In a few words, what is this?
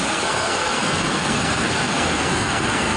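river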